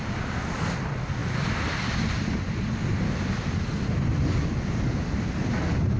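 Wind buffeting the microphone over the rush and splash of water along the hull of a sailing yacht moving fast through choppy sea, with spray breaking up beside the bow. It grows louder near the end.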